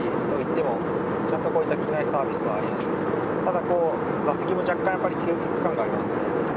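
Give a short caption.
Steady in-flight cabin noise of an Airbus A320 airliner, a constant rushing hum with a steady drone, under indistinct talk from nearby voices.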